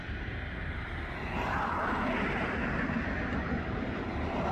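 CSX intermodal freight train rolling past, a steady rumble of wheels on rail with louder swells about one and a half seconds in and near the end.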